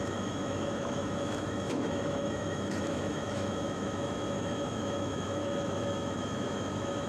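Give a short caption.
Steady machine hum with several high whining tones held throughout.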